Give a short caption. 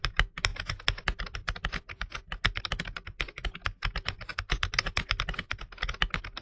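Fast, continuous typing on an Ajazz AKS068 mechanical keyboard with Ajazz Red linear switches and PBT OEM-profile keycaps: a dense, irregular clatter of key presses with no pauses.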